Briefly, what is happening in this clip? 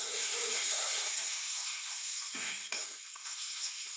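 Spice masala sizzling as it fries in hot oil in a kadhai, stirred with a metal ladle that scrapes and knocks against the pan a few times.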